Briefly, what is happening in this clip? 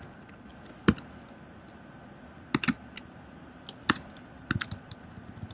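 Typing on a computer keyboard: irregular single keystrokes and short quick runs of clicks, with pauses between them.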